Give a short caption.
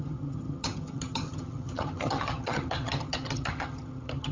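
Typing on a computer keyboard.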